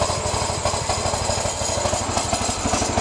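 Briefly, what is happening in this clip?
Giant GT-190 walk-behind mower's 9 HP petrol engine running steadily as the self-propelled machine is driven along.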